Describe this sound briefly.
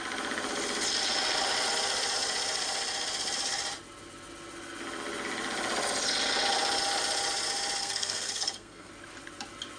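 Turning tool cutting a spinning piece of yew wood on a wood lathe, with shavings flying off.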